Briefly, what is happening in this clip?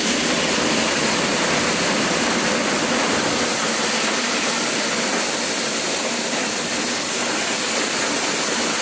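John Deere 43 corn sheller running as it shells ears of popcorn, driven by a John Deere 720 tractor: a loud, steady mechanical noise that holds even throughout.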